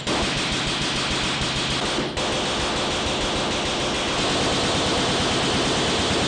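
Metal pulsed detonation engine firing a rapid, even train of sharp bangs at about ten detonations a second, like a machine gun, with a brief stutter near the start and again about two seconds in. The detonations are clean and consistent.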